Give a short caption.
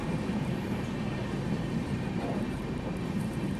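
Rajdhani Express train running, a steady rumble of wheels on the rails.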